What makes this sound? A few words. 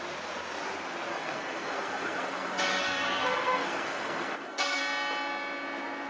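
bell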